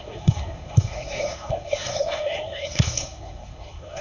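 Sharp thuds of a football being kicked on a grass pitch: two about half a second apart near the start, then a louder, sharper one about three seconds in.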